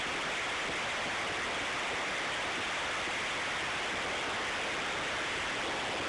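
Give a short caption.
New Year's fireworks going off densely all around, overloading the microphone into a loud, steady, distorted hiss in which no single bang stands out.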